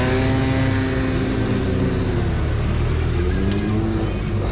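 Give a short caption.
Busy city street traffic heard from a bicycle riding among it: a steady low rumble of car and motorcycle engines.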